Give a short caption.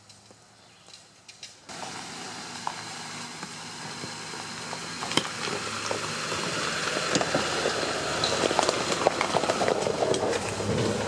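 2006 Ford Explorer creeping over a rocky dirt trail, its tyres crunching and crackling on loose stones and gravel over the low hum of the engine.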